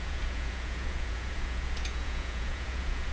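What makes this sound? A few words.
mouse click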